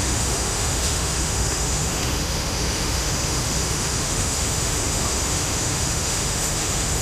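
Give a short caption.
Insects droning steadily in a high band, with a low rumble underneath.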